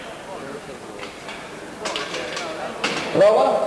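Background murmur of voices in a large hall with a few faint knocks, then a single loud shout about three and a half seconds in.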